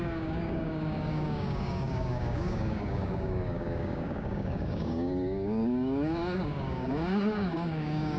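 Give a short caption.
Kawasaki KX65 two-stroke motocross bike engine being ridden hard, its pitch rising as it revs up and dropping back again and again.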